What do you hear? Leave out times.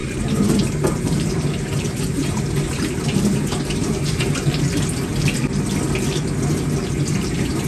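Kitchen tap running into a sink while soaked dried meat (qadid) is rinsed by hand, with small splashes and clinks of pieces in the water.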